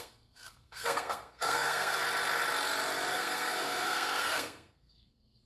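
Power drill at work on the wooden frame: three short trigger pulls, then one steady run of about three seconds that stops sharply.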